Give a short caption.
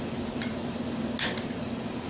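Marx Commodore Vanderbilt toy locomotive's small electric motor running steadily as it travels around tinplate track.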